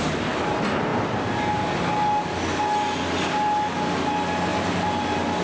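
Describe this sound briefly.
Large wheel loader's diesel engine running steadily under load while it clears blasted rock in a tunnel, the sound echoing off the tunnel walls.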